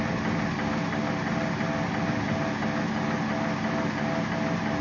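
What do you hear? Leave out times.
Single-cylinder stationary engine running steadily on gas from a biomass gasifier, driving a generator by belt from its flywheel.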